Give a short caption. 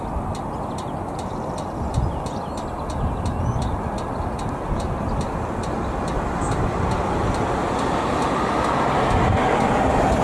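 Wind buffeting the microphone, with gusty low rumbling throughout.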